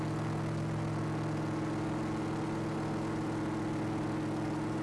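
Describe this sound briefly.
RAF 2000 GTX SE gyroplane's engine and propeller running, heard from inside the open cockpit with a rush of air.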